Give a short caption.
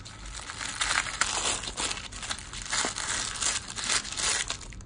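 Tissue paper being unwrapped by hand, crinkling in irregular rustles.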